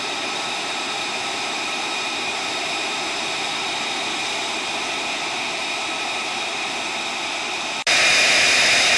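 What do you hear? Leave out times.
F-35A fighter's turbofan engine running on the ground at idle: a steady jet whine of several fixed tones over a hiss.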